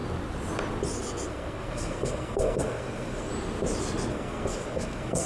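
Marker pen writing on a whiteboard: faint, intermittent squeaky strokes with light taps as symbols are drawn.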